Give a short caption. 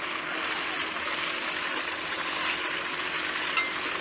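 Woodcocks frying in hot oil in a kazan over a wood fire, sizzling steadily as they brown.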